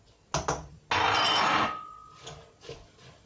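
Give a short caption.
Broccoli tipped from a bowl into a stainless steel pot of curry sauce. A couple of sharp clinks come first.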